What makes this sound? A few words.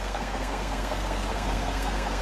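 truck engine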